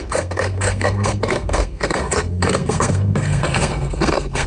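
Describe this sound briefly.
Scissors cutting folded construction paper: a quick, steady series of short snips as the blades work along a curved line.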